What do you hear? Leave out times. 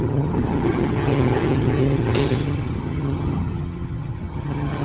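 Porsche 911 GT3's flat-six engine revving as the car drives up a narrow cobbled street.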